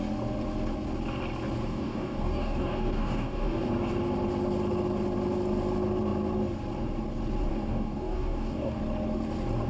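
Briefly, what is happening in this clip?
Evinrude outboard motor running at speed, pushing the boat through the water. Its pitch shifts a few times as the boat turns.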